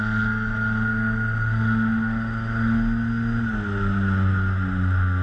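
Twin electric motors and propellers of a TwinStar model plane, heard through its onboard camera, running with a steady hum. The pitch glides down about three and a half seconds in as the throttle is eased, and the two motors then pulse slightly against each other.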